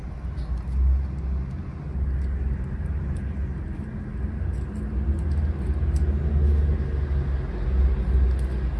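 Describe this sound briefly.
Low rumbling noise that swells and eases in loudness, with faint higher sounds over it.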